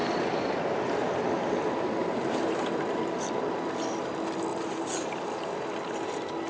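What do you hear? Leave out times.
A shallow, rocky stream rushing.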